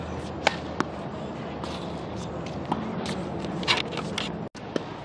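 Tennis ball being struck by a racket on a serve and bouncing on the hard court: a few sharp, separate pops over a steady background hiss. The sound cuts out for an instant near the end.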